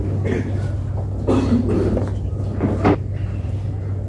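Background noise of a chess playing hall: a steady low hum, with a short stretch of voice-like noise about one and a half seconds in and a sharp knock about three seconds in.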